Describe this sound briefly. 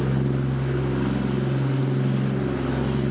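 Engines of the Japan Coast Guard survey boat HS26 Hayashio running at cruising speed.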